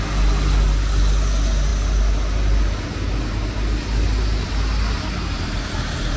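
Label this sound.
train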